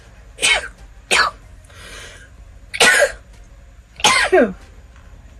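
A woman coughing four times over about four seconds, short separate coughs. She is irritated by a spray she says she used too much of.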